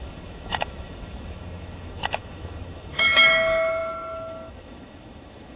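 Two quick double clicks, then a single sharp metallic strike a little past halfway that rings with several bell-like tones and dies away over about a second and a half, over a steady rushing background.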